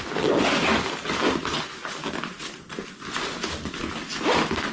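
Number 10 nylon zips on a Highlander Ben Nevis 85L rucksack being worked back and forth by hand, with the pack's nylon fabric rustling. The sounds come in short, irregular bursts.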